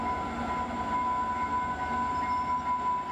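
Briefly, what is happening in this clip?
EMD F40PH-2 diesel-electric locomotive, its turbocharged 16-cylinder EMD 645 engine working as it pulls a six-car passenger train away from the station and passes close by. A steady low rumble runs under a steady high whine.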